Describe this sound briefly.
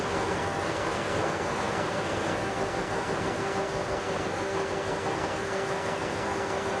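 Vintage stationary machinery in an engine hall running steadily: an even mechanical hum with a constant whine that does not change.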